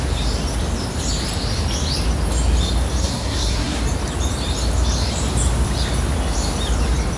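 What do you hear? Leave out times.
Small songbirds chirping and singing over the steady rush of a small forest waterfall, with a low rumble underneath.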